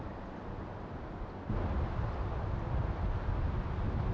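Wind buffeting the microphone over the steady rush of a shallow river, growing louder about one and a half seconds in, with a brief knock near the end.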